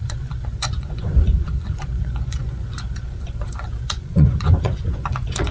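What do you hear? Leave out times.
Scattered faint clicks and light taps of small metal parts and a hand tool as gears are lifted out of a 1930s Continental electric clock movement and set down, over a low steady hum.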